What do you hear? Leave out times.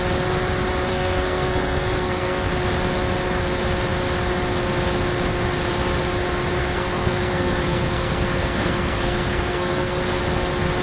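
Bixler 2 model plane's electric pusher motor and propeller running at a steady cruise throttle, heard from on board: an even multi-tone hum and high whine over a rush of air noise, unchanging throughout.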